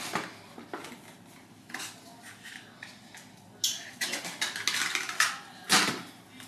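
Makeup bottles and containers being handled and set down: scattered clicks, taps and short rustles, with a sharper knock about five and a half seconds in.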